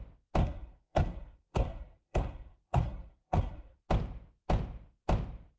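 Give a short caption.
Car door shutting with a solid thunk.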